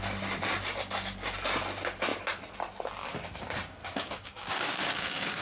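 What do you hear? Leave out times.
Paper LEGO parts bag crinkling and rustling as it is handled and torn open, mixed with the clicking clatter of small plastic bricks tumbling onto a wooden table.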